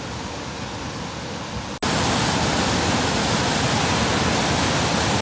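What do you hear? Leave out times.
Heavy water rushing out of a dam's open sluiceway and over rocks in a steady, loud rush.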